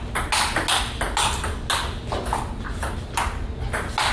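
Table tennis rally: the celluloid ball clicking sharply off the paddles and the table, about two ticks a second, with a slightly longer gap midway.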